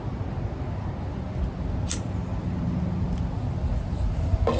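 A pocket lighter clicks sharply once about two seconds in while a tobacco pipe is being lit, with a couple of fainter ticks around it, over a steady low background rumble.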